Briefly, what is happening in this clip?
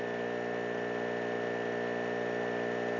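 Harbor Freight Storm Cat 700/900-watt generator's 63cc two-stroke engine running at a steady speed, with a high whine over the engine note.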